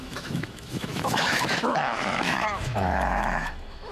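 Loud, rough growling of a creature-like attacker, starting about a second in and running in long harsh stretches, over the scuffle of someone pinned on a concrete floor.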